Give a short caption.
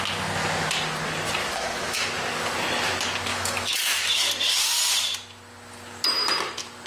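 Pneumatic impact wrench on a 9/16 socket, loosening bolts in several short bursts with pauses between, over a steady hum.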